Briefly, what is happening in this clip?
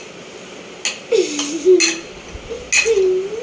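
A steel spoon clinking against a glass bowl and glasses while sherbet is stirred.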